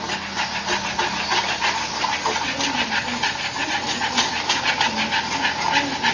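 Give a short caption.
Sugar caramel bubbling and sizzling steadily in a metal wok over a gas flame, stirred with wooden chopsticks.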